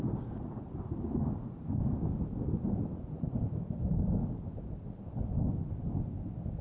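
Steady rain with deep thunder rolling beneath it, the rumble swelling and fading several times.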